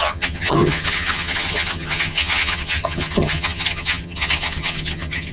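Rapid, irregular clicking and clacking of a speed cube's plastic layers being turned quickly by hand, with a short low knock about half a second in.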